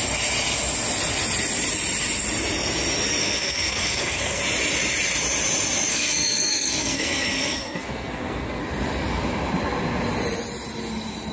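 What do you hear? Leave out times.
Vy Class 75 (Stadler FLIRT) electric multiple unit running into the platform, a loud hiss with a high-pitched squeal over a low rumble.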